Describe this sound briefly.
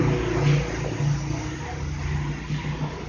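Gravity-feed paint spray gun hissing as it sprays a coat of smoke tint, over the steady hum of an air compressor running.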